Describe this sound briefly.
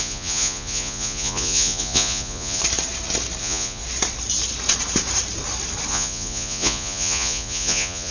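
Hands crushing and crumbling chunks of clumped baking soda: a continuous run of soft, dry, crisp crunches and crackles.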